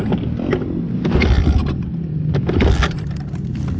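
Pit bike's small engine being kick-started cold: it fires and sputters in short bursts, loudest about one and two and a half seconds in, without settling into a steady idle, a sign that it needs the choke.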